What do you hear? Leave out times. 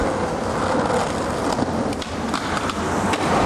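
Skateboard wheels rolling over pavement: a steady rolling rumble with a few sharp clicks along the way.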